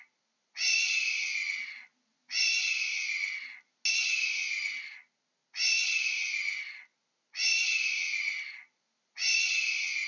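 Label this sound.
hawk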